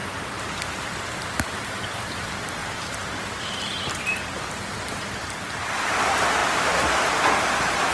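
Heavy rain pouring steadily, with a few sharp drip clicks. About five and a half seconds in it grows louder for some three seconds, then eases back.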